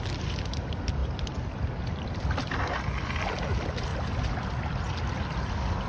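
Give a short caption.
Floodwater swirling and rushing down a just-cleared drain in a steady gurgle, with a few light clicks over it.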